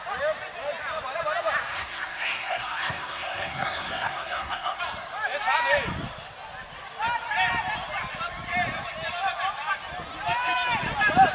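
Several people talking and calling out at once near the microphone, overlapping voices of onlookers at a football match, with a short louder shout near the end.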